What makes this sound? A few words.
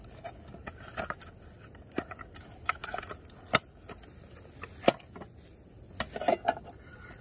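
cooking pot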